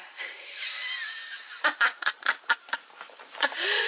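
A woman laughing in a quick run of short, breathy giggles about two seconds in, after a soft hiss of handling noise.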